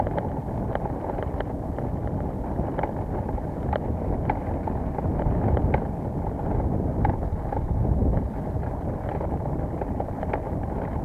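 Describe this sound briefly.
Wind rushing over the microphone of a camera riding on a mountain bike, with scattered light clicks and rattles from the bike on rough ground.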